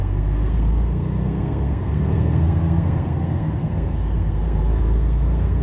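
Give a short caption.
Heavy truck's engine and road noise heard from inside the cab while driving: a low, steady drone whose pitch shifts several times.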